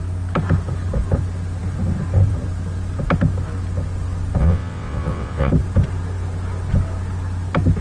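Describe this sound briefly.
Irregular sharp clicks, several at a time with gaps between them, from a computer mouse being clicked, over a steady low hum.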